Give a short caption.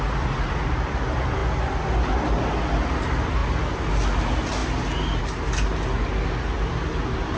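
Casablanca Four Seasons III ceiling fan running steadily.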